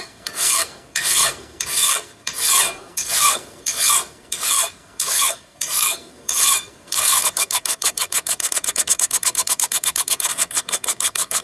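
Flat hand file rasping across the cast body of a Bison bench vise in even strokes about two a second, dressing down casting lines before paint. About seven and a half seconds in, the strokes come much faster and shorter, as the footage is sped up.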